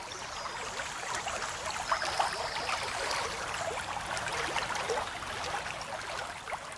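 Rushing water of a rocky mountain torrent, a steady splashing hiss that swells in the middle and fades out near the end.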